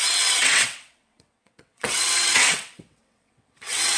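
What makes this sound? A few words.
cordless drill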